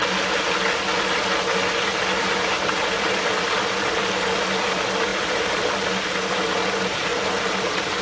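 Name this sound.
faucet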